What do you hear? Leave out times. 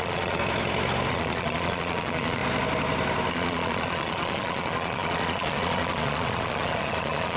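1948 Case VA tractor's four-cylinder engine running steadily with an even, rapid beat as the tractor is driven.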